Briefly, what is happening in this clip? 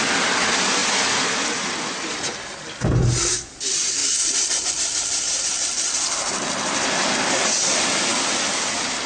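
Water hissing and fizzing in a plastic tub as caustic soda is mixed into it, the surface churning with bubbles and foam.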